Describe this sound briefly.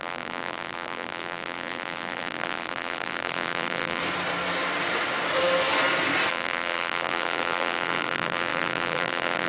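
Model trains running on the layout's track.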